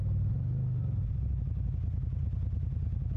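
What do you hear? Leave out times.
CFMOTO ZFORCE 950 HO Sport side-by-side's V-twin engine running as the throttle opens and closes, its note rising and falling several times.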